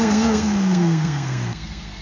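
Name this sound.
car engine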